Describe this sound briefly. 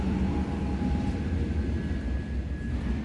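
Electric subway train pulling into the station and braking to a stop, its traction motors whining in several tones that shift in pitch, one rising steadily, over a low rumble. The noise swells.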